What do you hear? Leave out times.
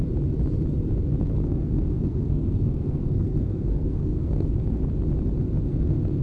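Steady, loud low rumble of an Airbus A320's engines and rushing airflow, heard from inside the passenger cabin in flight.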